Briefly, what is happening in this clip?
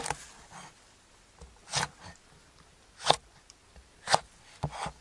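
A cleaver chopping a red chilli on a thick wooden chopping board.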